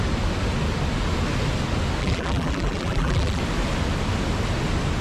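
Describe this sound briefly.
Steady rush of white water from a river cascading over rapids and a waterfall.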